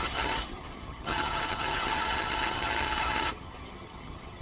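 Cat 3406 diesel in a Ford L9000 truck idling with a steady low hum, while a loud hiss sets in about a second in and cuts off suddenly after about two seconds.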